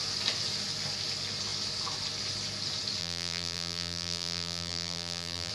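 Chopped tomatoes sizzling steadily in hot oil in a kadai, with a couple of light clicks of a utensil near the start.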